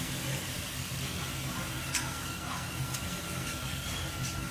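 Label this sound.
frying oil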